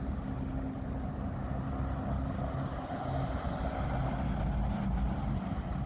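Mercedes-Benz G 500 4x4² V8 engine running as the off-roader drives past, with tyre noise and wind on the microphone. It grows louder as it nears and is loudest around four and a half seconds in.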